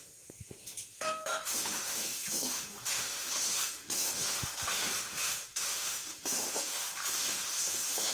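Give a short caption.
Dry whole spices (coriander seeds, cumin, fennel, cloves, cardamom, dried red chillies, bay leaves) being stirred with a metal ladle in a dry kadai, roasting without oil: a continuous rustling of seeds against the pan with frequent scrapes and knocks of the ladle.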